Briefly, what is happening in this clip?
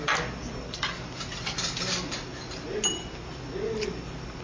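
Tableware clinking at a meal.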